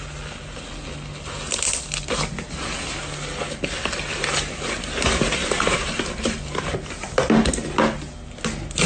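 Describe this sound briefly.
Slime worked by hand, squeezed and pulled, giving crackling, popping clicks.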